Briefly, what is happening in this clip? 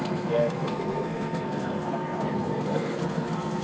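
Airliner cabin noise while taxiing: the jet engines at idle give a steady rumble with a constant high whine, under indistinct passenger chatter.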